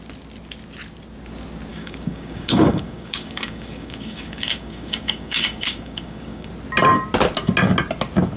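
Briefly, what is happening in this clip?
Unpacking a new Dogado cookware set: a cardboard box opened and plastic wrapping rustled, with pans knocking.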